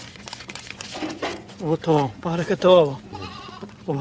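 Goats bleating, a run of wavering calls in the second half, the loudest about two and three seconds in.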